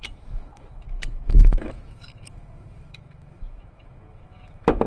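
Metal clinks and clatter of a stacked dado blade set, washer and arbor nut being fitted by hand onto a radial arm saw's arbor, with a louder knock about one and a half seconds in.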